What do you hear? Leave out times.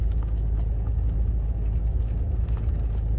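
Truck engine and road noise heard inside the cab while driving: a steady low rumble.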